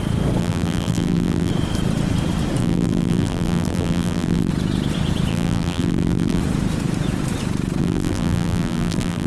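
Sleeping tabby cat purring, the purr swelling and fading with each breath about every second and a half, over a faint patter of rain.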